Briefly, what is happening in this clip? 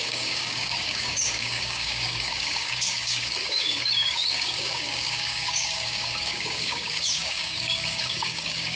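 Steady trickling and splashing of a waterfall sound, played to stimulate a caged double-collared seedeater to sing.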